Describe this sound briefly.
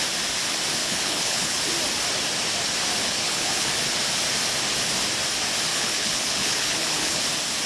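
Minoo Falls, a tall waterfall plunging down a rock face into its pool: a steady, unbroken rush of falling water.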